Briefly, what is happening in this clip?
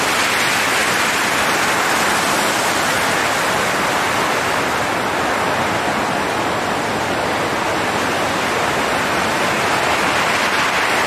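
Wind blowing through a field of tall grass.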